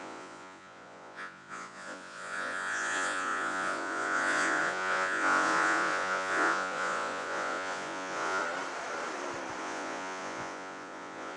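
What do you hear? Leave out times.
Motocross dirt bike engine, heard from on the bike, revving up and down as the rider throttles on and off and shifts through the gears.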